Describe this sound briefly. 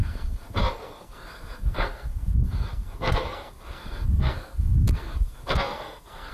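A man breathing hard under exertion.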